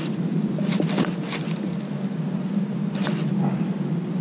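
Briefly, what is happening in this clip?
Baitcasting reel being wound in during a jerkbait retrieve, with scattered sharp clicks and ticks from the reel and rod, over a steady low hum.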